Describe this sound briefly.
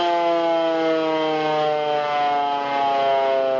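Electric civil defence siren sounding a steady tone at full speed, the German all-clear signal.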